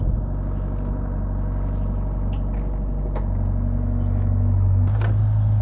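Doosan mini excavator's diesel engine running steadily under load while it digs, growing a little louder about four seconds in, with a few sharp knocks from the digging.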